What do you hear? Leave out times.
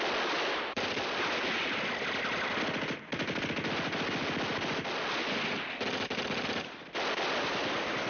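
Sustained gunfire, mostly machine-gun fire: rapid shots running almost without pause, with a few brief lulls.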